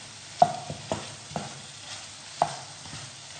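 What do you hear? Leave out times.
A spatula stirring and scraping prawns around a frying pan, knocking against the pan again and again, while the tomato and soy sauce sizzles.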